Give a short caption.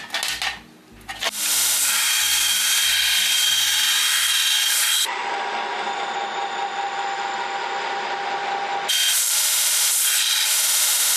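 Vertical belt grinder running, grinding a steel seat iron held in tongs against the belt: a steady hiss that grows louder in stretches where the steel is pressed on. A few light taps of steel being handled come first.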